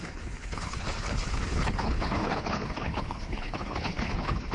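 Trek Remedy 7 mountain bike on 27.5+ tyres ridden over a rough trail: tyres and frame clatter with a dense run of clicks and knocks over a steady low rumble, which gets a little louder about a second in.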